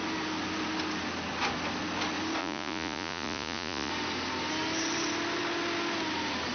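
Cat hydraulic excavator's diesel engine running under load as the boom lifts the bucket, its pitch wavering slightly. A couple of light knocks come about one and a half seconds in.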